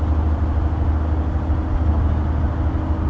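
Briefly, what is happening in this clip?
A 1966 Chevrolet pickup truck driving, heard from its open bed.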